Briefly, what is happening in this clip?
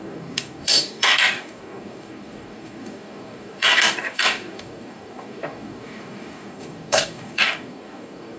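Metal kitchen tongs clinking against a broiler pan and a slow cooker as chicken wings are picked up and dropped in one at a time.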